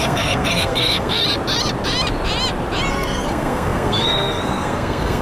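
Birds calling: a rapid run of high, repeated calls, about four a second, for nearly three seconds, then a few shorter separate calls. Under them is a steady hiss of surf and wind.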